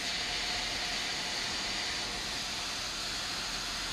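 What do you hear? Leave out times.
Compressed air hissing through a Gema OptiCenter powder-coating system during a colour change, over a steady rush of air.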